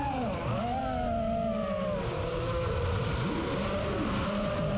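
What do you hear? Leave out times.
The four brushless motors (AOKFLY RV2205 2500KV) and Gemfan 5043 three-blade props of a 5-inch FPV quadcopter whine continuously in flight. The pitch rises and falls constantly as the throttle changes.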